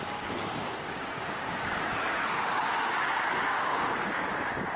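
Dash 8 turboprop airliner rolling along the runway, its engines and propellers making a loud, steady rush that swells a little partway through as it passes.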